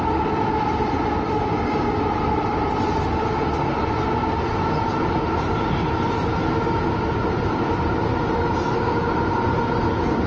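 Siemens-Duewag U2 light rail car heard from inside the passenger cabin while running at steady speed: a steady rumble and hum of the car and its running gear, with steady high tones that neither rise nor fall.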